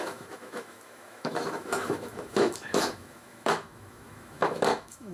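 Bent needle-nose pliers and metal air-rifle parts being handled and set down on a tabletop: a series of sharp clicks and knocks, coming closer together in the second half.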